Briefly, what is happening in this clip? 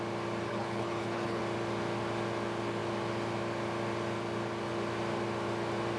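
Antique circular sawmill running at a steady speed, its large head saw spinning on a flat-belt drive: a steady mechanical hum with several constant tones.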